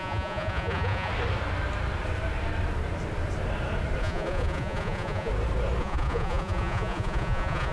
bob smith spring cup ... ultra-light weights practice... dpa 4060s to MIxPre3 ...